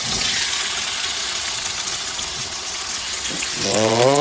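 Pot roast meat sizzling steadily as it sears in a hot pan. About three and a half seconds in, a person makes a short vocal sound that rises in pitch.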